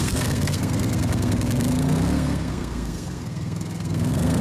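Harbor Freight Predator 3500 inverter generator starting on its electric starter: its 212 cc single-cylinder four-stroke engine fires right at the start and runs up loud. Its pitch dips and climbs again as it settles.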